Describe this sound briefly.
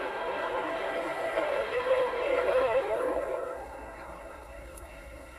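Locomotive horn on an approaching train blowing one long blast of several steady tones together.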